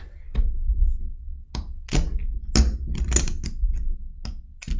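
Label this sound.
clicks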